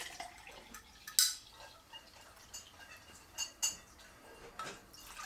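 Sweet almond-milk drink pouring from a can into a glass, with a few sharp clicks and taps of can and glass; the sharpest click comes about one and a half seconds in.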